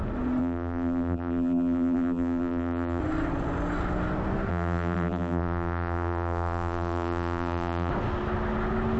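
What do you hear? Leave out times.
Nanrobot LS7+ electric scooter's motors whining while riding.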